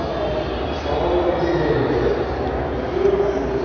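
Indoor hall ambience: a steady low hum with faint, distant voices murmuring in the background.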